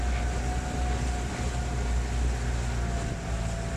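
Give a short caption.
Engine of a motorized outrigger boat (bangka) running steadily under way: a low drone with a constant whine above it, over the rush of water and wind.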